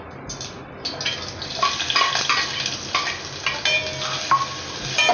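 Sliced onion and green chilli sizzling in hot oil in a stainless steel pot, the sizzle growing louder about half a second in, while a metal spoon stirs and scrapes against the pot with many small clicks.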